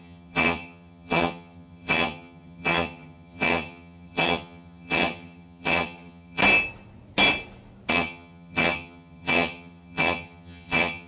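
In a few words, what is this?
hammer on anvil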